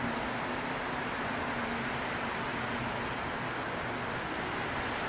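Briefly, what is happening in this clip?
Montreal Metro rubber-tyred subway train running past at a station platform: a steady rushing of wheels and motors.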